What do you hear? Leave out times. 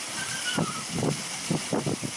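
Rushing water pouring and churning along a concrete wall, a steady hiss-like rush, with short sharp sounds breaking in over it several times in small clusters.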